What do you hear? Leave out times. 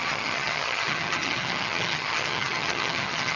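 H0-scale model Glacier Express train running along the layout's track.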